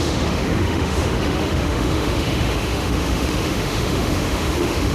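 Steady outdoor background noise, a low rumble and hiss, with a few faint high chirps now and then.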